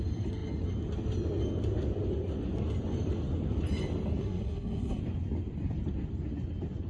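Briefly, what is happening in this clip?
Loaded log cars of a freight train rolling past at close range: a steady low rumble of steel wheels on rail.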